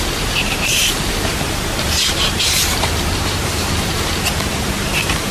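Stiff photo cards sliding and rubbing against each other as a stack is leafed through by hand: three short scraping swishes in the first half, then a few faint ticks.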